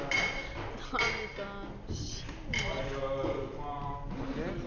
paris, la ferme du buisson, studio, setup
setup of a performance at the studio of the la ferme du buisson - the clicking and programming of the light board, conversations and noises of the genie
international city scapes - social ambiences and topographic field recordings